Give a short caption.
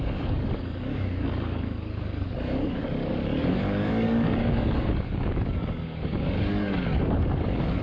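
BMW F650GS motorcycle engine running while the bike is ridden along a dirt trail.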